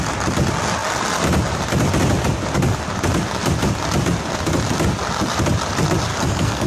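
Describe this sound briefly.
Kerala vedikkettu fireworks: a rapid, unbroken barrage of firecracker and shell blasts, so many cracks so close together that they merge into one dense rattle.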